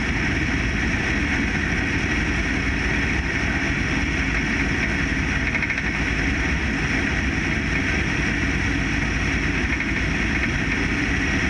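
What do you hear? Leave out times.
Factory stock dirt-track race car's engine running hard at racing speed under a steady rush of noise from the camera on the car.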